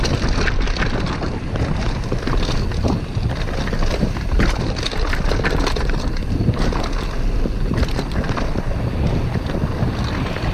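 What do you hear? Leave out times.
Wind blasting over an action camera's microphone on a mountain bike descending a dirt trail at speed.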